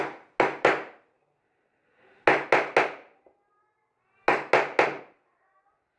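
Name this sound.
mallet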